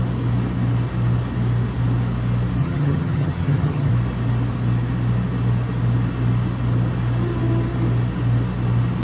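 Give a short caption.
A steady low electrical hum fills the room.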